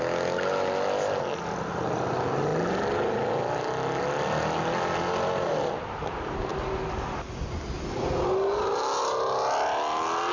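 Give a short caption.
Mercedes-AMG car engines revving hard and accelerating, their pitch climbing and dropping back again and again as the cars pull through the gears.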